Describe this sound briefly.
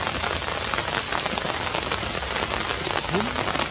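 Steady, dense crackling patter of many small ticks over a hiss.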